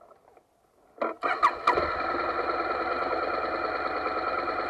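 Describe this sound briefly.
Motorcycle engine started: after a few faint clicks and rustles.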